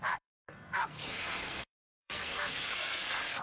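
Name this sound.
dog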